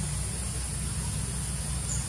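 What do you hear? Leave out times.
Outdoor natural ambience.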